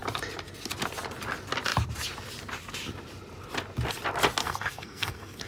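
Paper rustling and crinkling as a printed catalogue and its brochure are handled and their pages turned, in a string of short, irregular scrapes.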